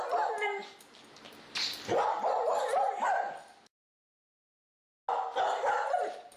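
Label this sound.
dog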